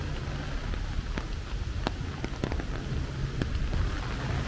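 Steady rain falling, with a few sharp single drop hits standing out now and then.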